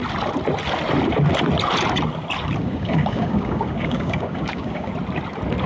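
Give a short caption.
Wind buffeting the microphone and sea water sloshing and slapping against the hull of a small outrigger fishing boat, with scattered knocks throughout.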